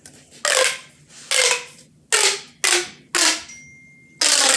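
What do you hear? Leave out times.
Plastic pop tube fidget toy being stretched and pushed back in, each pull a short, loud burst of popping clicks as its ribbed sections snap open. About six such bursts come in a row.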